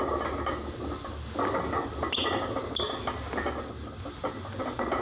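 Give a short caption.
Heavily loaded barbell, about 616 lb of plates, clinking and rattling with short metallic rings while a strongman squats under it, with bursts of hard breathing and straining. A steady low hum runs underneath.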